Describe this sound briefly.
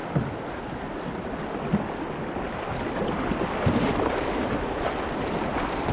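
River water rushing around a kayak in shallow rapids, with wind buffeting the microphone and the splash of paddle strokes.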